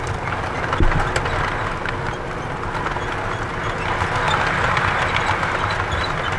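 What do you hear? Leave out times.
Model railway train, a diesel locomotive hauling tank wagons, running along the track with a steady motor and wheel rumble.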